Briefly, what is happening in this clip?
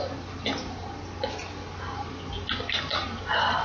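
Small clicks, taps and soft rustles from hands and a fleece jacket moving while signing, scattered irregularly over a steady low electrical hum.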